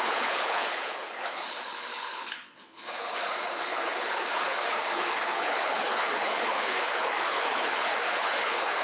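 Lionel #392E Standard Gauge electric toy locomotive running around its track: a steady mechanical whirr and rattle of its motor gears and wheels. The noise fades for a moment and almost cuts out about two and a half seconds in, then comes back steady.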